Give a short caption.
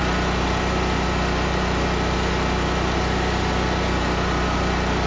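Toro Z-Master 4000 zero-turn mower engine running steadily while the mower stands parked, with no change in pitch or level.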